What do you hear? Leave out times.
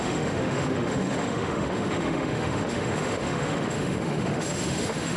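Freight train wagons rolling past.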